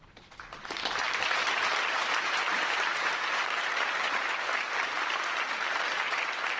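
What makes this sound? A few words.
audience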